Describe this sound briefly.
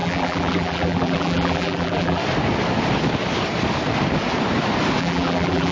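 Wind rushing steadily over a GoPro microphone that has no windscreen, on a motorcycle riding at highway speed. Beneath the wind is the road and engine noise of the 2021 Yamaha XSR 900.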